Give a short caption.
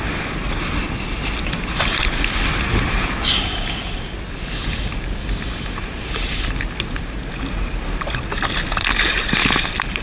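Wind buffeting the microphone and choppy water lapping against a plastic kayak hull.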